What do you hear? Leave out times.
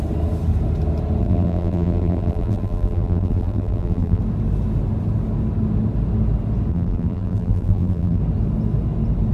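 A car driving in city traffic.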